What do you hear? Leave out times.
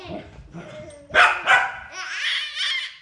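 A Labradoodle barking in quick clusters of short, sharp barks while playing, with babies laughing and squealing in between.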